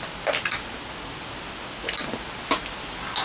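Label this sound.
candy wrapper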